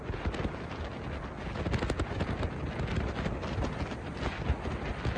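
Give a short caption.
Wind buffeting the microphone on a moving boat: a steady, heavy rumbling noise with frequent crackles.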